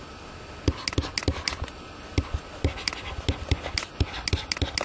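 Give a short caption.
A stylus writing on a pen tablet, tapping and clicking sharply and irregularly with each stroke.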